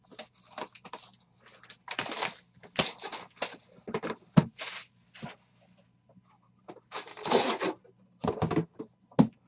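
Cardboard packaging being handled and torn open: a run of scraping, rustling and tearing strokes as a Panini Flawless box's silver briefcase is slid out of its cardboard outer box, with a couple of sharp knocks of the case against the table.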